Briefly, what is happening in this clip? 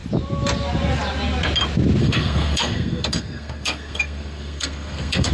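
Metal hand tools clinking and knocking irregularly against steel parts of a pickup's front spindle and hub assembly as it is being taken apart, over a steady low hum.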